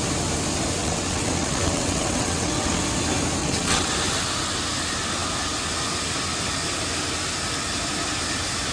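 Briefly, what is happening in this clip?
Biesse Rover 20 CNC machining center running, its head travelling along the X axis.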